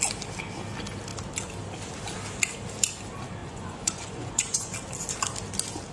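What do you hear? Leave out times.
Close-up eating sounds of raw soy-marinated shrimp: wet sucking, smacking and chewing, with irregular sharp clicks and the crackle of shell being peeled, over a faint steady low hum.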